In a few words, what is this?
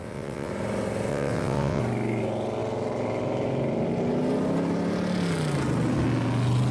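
car engine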